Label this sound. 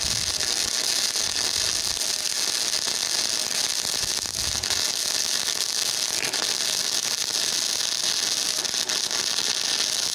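welding arc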